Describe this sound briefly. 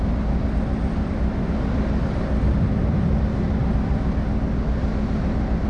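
Steady low rumble of ship engines and machinery, with a faint high whine coming and going over it.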